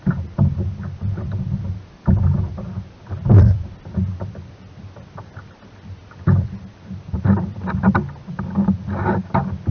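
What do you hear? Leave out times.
Small waves slapping against the plastic hull of a sit-on-top kayak, heard as irregular low thumps and knocks.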